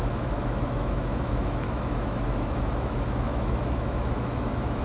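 A small model Stirling engine running steadily, a low even hum with a hiss over it.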